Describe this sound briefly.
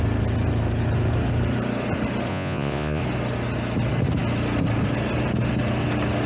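ATV engine running steadily as the quad travels along a rough dirt forest road, with a wash of road noise.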